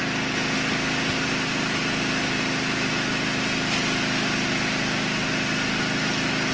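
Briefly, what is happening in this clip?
A fire engine's motor running steadily at a constant speed, with a steady hiss over it.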